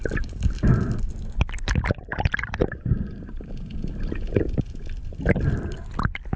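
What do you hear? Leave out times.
Muffled underwater water noise picked up by a camera in a waterproof housing: irregular gurgling and sloshing surges with short crackles throughout.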